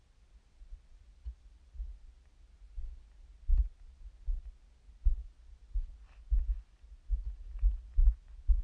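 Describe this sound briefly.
Footsteps jolting a handheld action camera while walking over gravel.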